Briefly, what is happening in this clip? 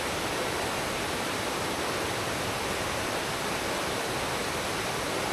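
Shallow mountain stream running over rock close by: a steady, even rush of water.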